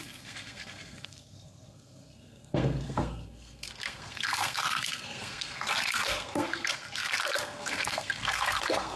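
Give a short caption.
Dry sand-cement block crumbled by hand over a tub of water: gritty crumbling with chunks and grains splashing and plopping into the water.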